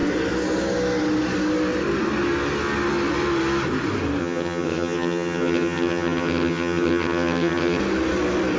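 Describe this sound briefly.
Dirt Super Late Model race car's V8 engine running a qualifying lap.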